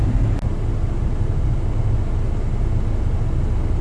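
Steady low rumble of road and engine noise inside a moving car's cabin, with a brief break about half a second in.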